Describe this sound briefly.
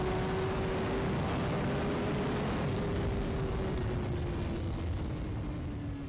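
BMW S1000RR inline-four engine heard onboard at speed with wind rush.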